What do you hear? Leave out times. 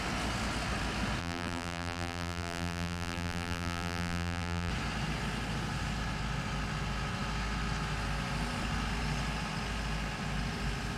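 JCB 150X HD crawler excavator's EcoMAX diesel engine running steadily as the machine digs.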